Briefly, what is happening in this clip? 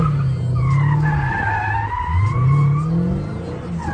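A car engine revving up and down over and over.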